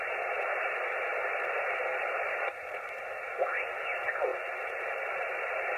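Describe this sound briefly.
Yaesu FT-897 HF transceiver's receiver audio in lower sideband as the dial is tuned across the 40 m amateur band: steady band hiss.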